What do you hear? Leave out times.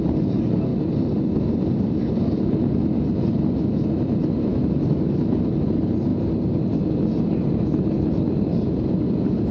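Airbus A320's CFM56-5B engines at takeoff power, heard inside the cabin over the wing.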